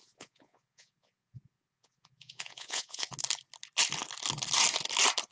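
Plastic packaging of a trading-card box being torn open and crinkled: a few light clicks at first, then a run of crackling tearing from about two and a half seconds in that grows louder toward the end.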